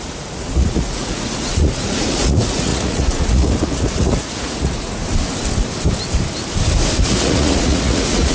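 Wind buffeting the microphone in gusts: a steady hiss with irregular low thumps.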